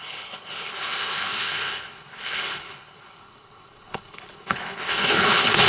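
Rudder control line of an inflatable kayak being pulled through its fittings to lower the rudder blade: faint rustling swishes of cord sliding over the hull, then a few small clicks and one sharp click near the end.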